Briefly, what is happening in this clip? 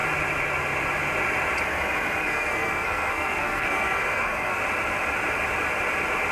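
Steady static hiss from an Airbus A340's HF radio receiver. It is interference from the static discharge of St. Elmo's fire as the aircraft flies through strong electric fields.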